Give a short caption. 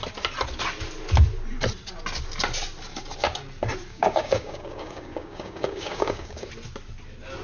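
Small cardboard trading-card box being handled and opened by hand: irregular rustling, crinkling, taps and light knocks of the cardboard.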